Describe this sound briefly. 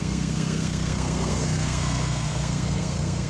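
A motor vehicle passing by.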